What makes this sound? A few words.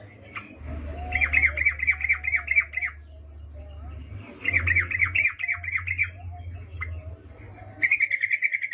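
bulbul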